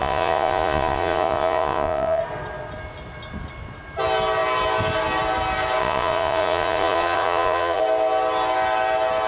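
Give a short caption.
CSX freight diesel locomotive's multi-tone air horn blowing four long blasts for a grade crossing, the last two running almost together, over the rumble of the approaching train.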